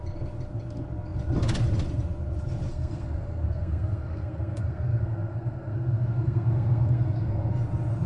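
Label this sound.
tram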